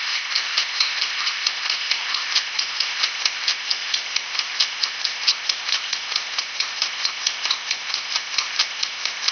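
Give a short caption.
Mechanical wind-up kitchen timer's clockwork ticking at a steady, rapid, even rate as it counts down.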